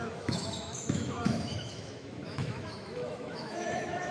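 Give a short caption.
Basketball game in a gym: the ball bouncing on a hardwood court under players' shouts and calls, all echoing in the large hall.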